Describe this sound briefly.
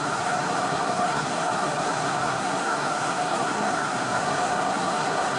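Milling machine running.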